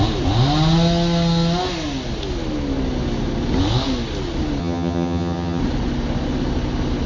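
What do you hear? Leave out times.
Two-stroke chainsaw cutting tree limbs.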